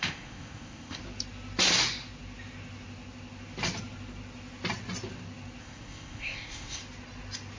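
Metal gearbox housing and cover parts knocking and clanking as they are picked up and handled, about half a dozen knocks with the loudest about one and a half seconds in, over a steady low hum.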